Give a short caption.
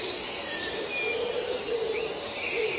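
Nature ambience of birds calling.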